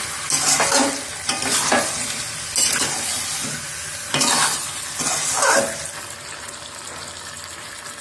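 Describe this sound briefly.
Chicken curry sizzling in a metal wok.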